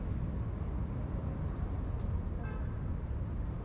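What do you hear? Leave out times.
City street traffic: a steady din of cars and motor scooters.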